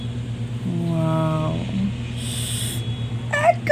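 A woman's wordless cooing over a steady low background hum. A low hum lasts about a second, then a brief soft rustle of fabric, then a rising high-pitched "ooh" near the end, which is the loudest sound.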